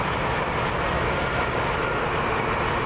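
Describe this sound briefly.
Ship's engine-room diesel machinery running.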